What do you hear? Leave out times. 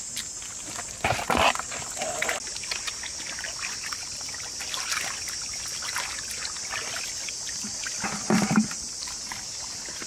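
A plastic basket scooping through shallow muddy water, with irregular splashes, sloshing and water draining out through the basket, mixed with knocks and rustles. A steady high-pitched drone runs underneath.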